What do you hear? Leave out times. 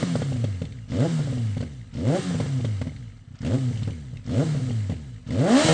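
Yamaha XJR 1300 air-cooled inline-four standing still and revved in quick throttle blips, each a sharp rise and fall in pitch.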